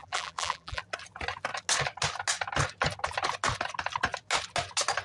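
Boiled potatoes being mashed with milk and butter in a stainless steel saucepan: a quick, irregular run of soft knocks and clicks, several a second, as the masher presses through the potato and strikes the pan, working the mash smooth.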